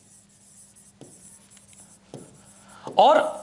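A pen writing on a board: faint scratching strokes with a few light taps as the letters are drawn.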